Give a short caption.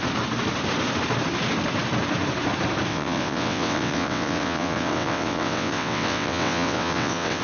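A Candy Grand'O Plus GOF 472 and a Hoover OPH616 washing machine spinning with bricks in their drums: a loud, continuous clattering and banging as the bricks pound round the drums and the unbalanced machines shake themselves apart, with heavier bangs scattered through as the machines come down onto the ground and break up.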